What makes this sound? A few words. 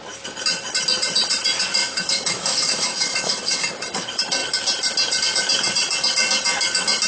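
spoon stirring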